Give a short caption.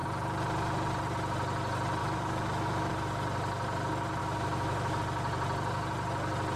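Old crane's engine idling steadily while it lowers a load.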